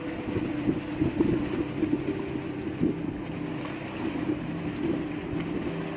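A small engine on the fishing boat hums steadily. Irregular knocks and rustles from the handline being hauled in by hand over the bamboo outrigger come over it, most of them in the first half.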